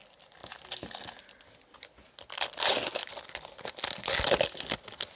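Foil wrapper of a Pokémon card booster pack crinkling and being torn open, loudest in a run of rustling bursts from about halfway through.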